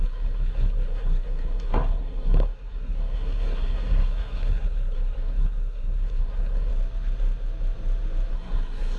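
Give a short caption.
Farm loader's engine running with a steady low rumble, its note rising and falling briefly a couple of times, with a few sharp knocks and clanks.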